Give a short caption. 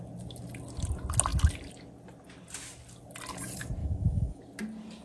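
A silicone spatula stirring a pot of braising liquid: faint, irregular sloshing with soft knocks and scrapes against the pot.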